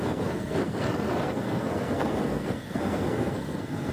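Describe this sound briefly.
Wind buffeting the microphone, with road rumble, from a vehicle travelling at about 90 km/h over a concrete road.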